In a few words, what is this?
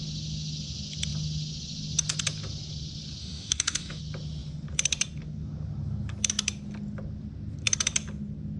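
ratchet wrench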